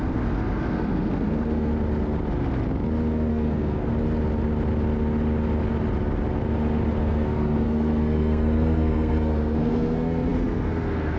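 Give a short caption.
Racing kart's single-cylinder engine heard onboard at speed, its pitch dropping as it slows for corners and climbing again as it accelerates out, several times over, with wind rushing past.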